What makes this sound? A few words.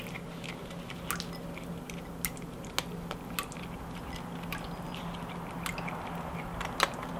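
dripping faucet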